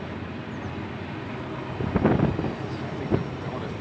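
Steady rumble of a BNSF double-stack intermodal freight train running around a curving mountain grade, heard from above. A brief louder rush about two seconds in and a short knock a second later.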